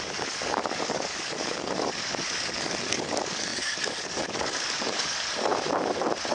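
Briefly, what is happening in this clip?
Ford 2600 tractor's three-cylinder engine running steadily as the tractor pulls along the furrow while ploughing, with wind buffeting the microphone.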